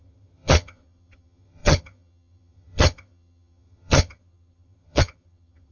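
WE Tech G19 gas-blowback airsoft pistol firing six single shots, about one a second, each a sharp crack as the slide cycles, with a faint click a moment after each.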